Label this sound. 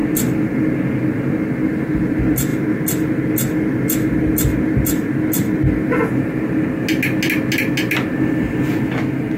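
gaming machine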